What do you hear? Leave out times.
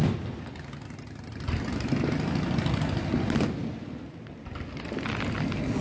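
Aerial firework shells bursting overhead, heard as sharp booms.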